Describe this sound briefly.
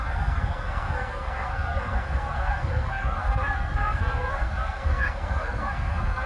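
A large flock of geese calling in flight, a dense, continuous chorus of overlapping honks, with a low rumble underneath.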